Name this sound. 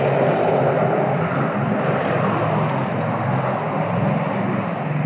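engine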